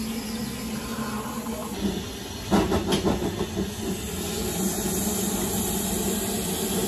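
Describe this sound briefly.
Narrow-gauge steam locomotives, the Double Fairlie Merddin Emrys and Lyd, hissing steam and moving slowly over the yard track.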